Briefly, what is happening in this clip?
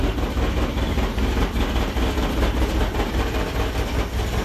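1966 Ford F-100's engine idling steadily and smoothly on a freshly installed replacement carburetor.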